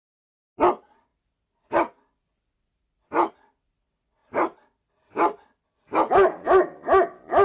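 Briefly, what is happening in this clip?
A dog barking.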